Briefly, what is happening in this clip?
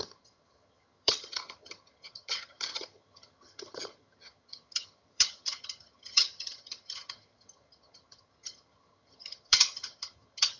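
Irregular clicks, taps and scrapes of hard plastic against plastic as a snap-on case is fitted onto an iPod Touch.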